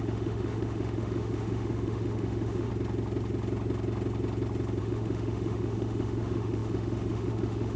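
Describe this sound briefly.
Diesel engine of a WS65 double-decker bus idling with a steady, even throb, heard from inside the passenger saloon.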